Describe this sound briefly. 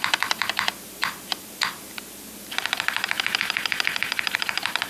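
Rapid typing on a Mode Eighty custom mechanical keyboard with linear switches, a fast run of key clacks broken by short pauses.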